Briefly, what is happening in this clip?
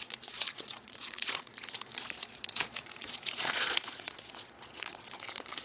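Foil wrapper of a trading-card pack being torn open and crinkled by hand.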